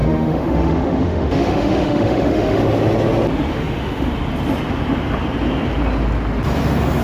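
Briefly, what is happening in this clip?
City street traffic.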